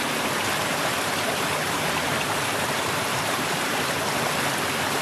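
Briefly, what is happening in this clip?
Mountain valley stream rushing steadily.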